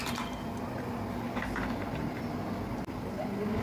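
Trigger spray bottle spritzing water in quick repeated strokes, stopping about half a second in. Then a couple of light handling sounds over a steady low hum.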